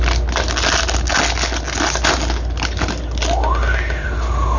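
Clear plastic card sleeve crinkling as gloved hands handle a trading card, a dense run of crackles in the first three seconds that then dies down.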